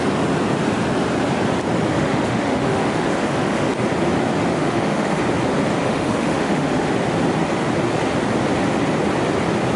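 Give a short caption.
Rushing creek water running over rocks and rapids: a steady, loud, even rush that does not change.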